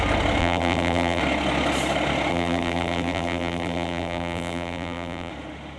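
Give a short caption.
Fire engine running with its warning lights on as it pulls out of the station bay.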